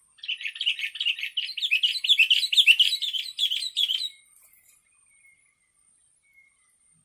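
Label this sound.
bulbul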